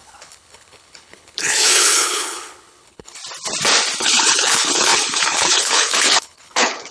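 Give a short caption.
Shipping packaging being torn open and handled.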